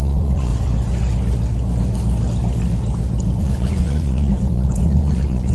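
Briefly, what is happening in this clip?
A steady low hum and rumble that does not change, with no sudden sounds.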